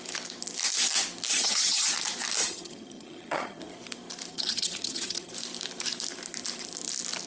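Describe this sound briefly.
Plastic casing of a cured sausage stick being cut with a knife and peeled off by hand.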